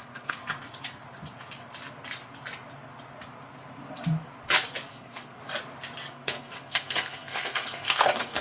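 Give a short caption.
Plastic wrapper of a Panini Prizm basketball card pack crinkling and tearing as it is opened by hand.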